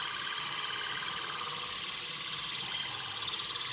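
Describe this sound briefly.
A wooden block pressed against the spinning disc of a homemade rotary sander, driven by a 24 V reverse-osmosis pump motor, makes a loud, steady abrasive hiss.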